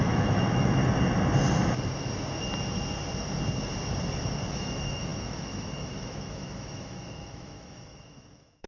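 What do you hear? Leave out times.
Airport aircraft noise.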